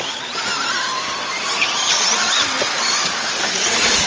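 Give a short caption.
1/10-scale 2WD short-course RC trucks racing, their electric motors whining and gliding up and down in pitch as they accelerate and slow.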